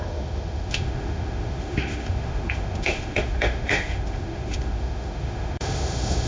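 Light ticks and taps as green peppers and a knife knock against a wooden cutting board while the peppers are slit and shaken to empty their seeds. The sharp clicks come scattered, bunched together near the middle, over a faint low hum.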